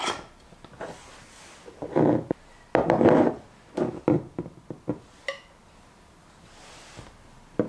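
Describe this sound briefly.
Glass jars and bottles handled on a wooden countertop: repeated knocks as they are set down and moved, with the rubbing scrape of screw-top lids being turned.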